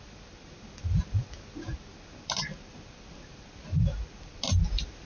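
A few sharp computer mouse clicks, about three spread over several seconds, with soft low thumps between them; otherwise near silence.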